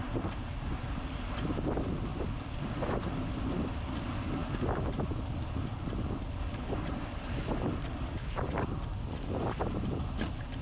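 Wind buffeting the microphone of a handlebar-mounted GoPro on a moving vintage road bicycle, with frequent short knocks and rattles from the bike over the trail surface. The sound drops out for an instant near the end.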